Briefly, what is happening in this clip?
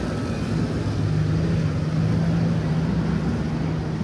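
Box lorry's diesel engine running as it drives slowly past on wet paving, with tyre hiss.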